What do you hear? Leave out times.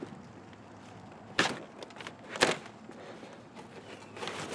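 A large cardboard shipping box being unpacked by hand: plastic strapping pulled off and cardboard handled, giving scattered sharp snaps and knocks.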